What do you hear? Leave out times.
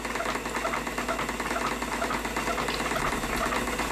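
Stuart Turner 10H single-cylinder model steam engine running fast, a rapid mechanical beat with steam hiss, belt-driving a plastic beam-engine water pump.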